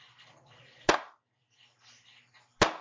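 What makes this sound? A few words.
bang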